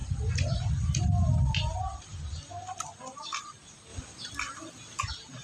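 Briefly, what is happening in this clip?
A person chewing and sucking tamarind pulp with the mouth closed, making irregular wet clicks and smacks.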